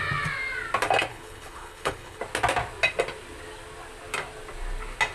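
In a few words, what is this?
cat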